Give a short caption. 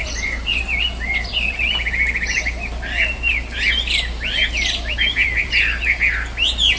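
A chorus of small songbirds chirping and twittering without a break, many short quick calls overlapping.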